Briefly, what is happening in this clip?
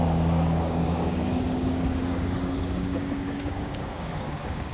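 Diesel engines of a Union Pacific freight train's EMD SD59MX locomotives hum as the train pulls away at low speed, mixed with road traffic.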